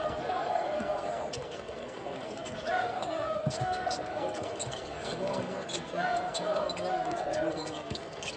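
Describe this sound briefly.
A basketball bouncing on the court during live play, a scatter of short knocks, under indistinct voices and shouts in a large arena.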